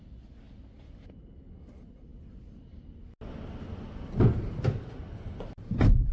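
Doors being shut: three heavy thumps in the second half, the loudest about six seconds in, after a few seconds of low steady background.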